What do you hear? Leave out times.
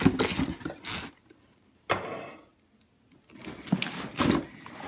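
A car engine wiring harness being handled in a cardboard box: wires and plastic connectors rustling and clicking against the cardboard.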